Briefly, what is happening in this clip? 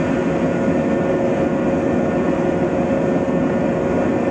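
Electric multiple-unit trains standing at a station platform, their onboard equipment running with a steady hum and several held tones.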